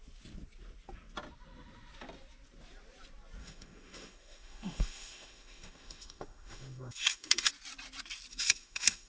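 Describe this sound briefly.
Dry rustling and swishing of long green fronds being handled and dragged into bundles, with scattered clicks and knocks.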